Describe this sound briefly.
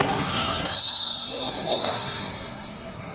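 Indoor handball play: the ball bouncing on the court, sneakers squeaking and players calling out. It all echoes around a large sports hall.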